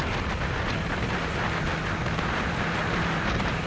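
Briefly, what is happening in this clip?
BMW HP4's inline-four engine running at a steady speed under heavy wind noise.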